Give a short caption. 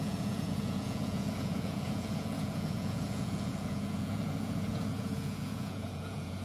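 Diesel engine of a Hitachi Zaxis 210F amphibious excavator running steadily as the machine travels on its pontoon tracks.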